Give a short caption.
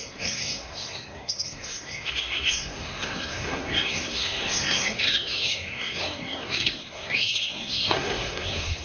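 A cage full of zebra finches, many birds chirping over one another in quick, overlapping calls, with the brief rustle of wings as they flutter between perches.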